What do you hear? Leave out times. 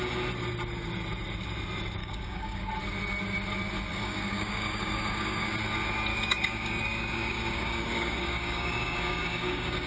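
Race car engine heard from inside the cabin under hard acceleration, its pitch climbing steadily through a gear.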